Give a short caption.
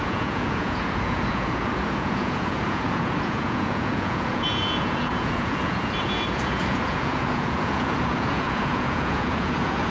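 Steady hum of city road traffic from the streets below, with a few faint, brief high chirps now and then.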